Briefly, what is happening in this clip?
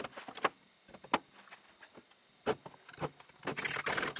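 Workshop noises.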